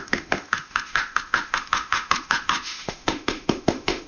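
A rapid, even run of sharp taps or clicks, about five a second.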